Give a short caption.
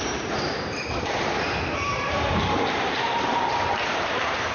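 Squash rally: the ball is struck by rackets and knocks off the court walls several times, with shoes squeaking on the wooden court floor.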